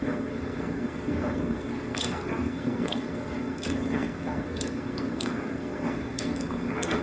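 A person biting and chewing a dry edible slate stick, with several sharp, crisp crunches scattered through and soft chewing in between.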